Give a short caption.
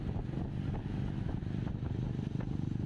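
Motorcycle engines running at steady cruising speed, mixed with wind and road noise.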